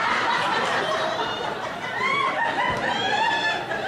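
Theatre audience laughing, many voices at once.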